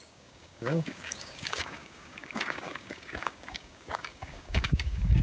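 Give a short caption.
Footsteps crunching on a gravel path.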